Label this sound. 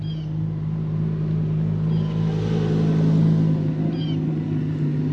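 engine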